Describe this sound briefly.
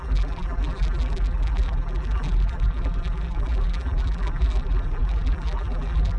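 Cabin noise of a Boeing 757-200 taxiing after landing: a loud, steady low rumble from the aircraft rolling with its two Rolls-Royce RB211-535E4 engines running.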